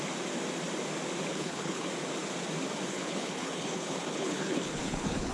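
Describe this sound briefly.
Small waterfall pouring into a plunge pool, a steady rushing of water.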